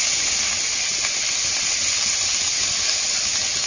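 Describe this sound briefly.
Fresh curry leaves, sliced garlic and green chillies sizzling in hot sesame oil in an aluminium pot: an even, high hiss as the water from the freshly added leaves fries off.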